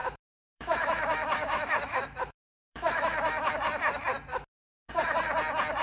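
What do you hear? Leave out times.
A short clip of a person chuckling, repeated over and over.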